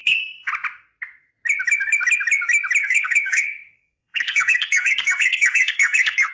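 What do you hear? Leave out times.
Yellow-vented bulbul (trucuk) singing loudly.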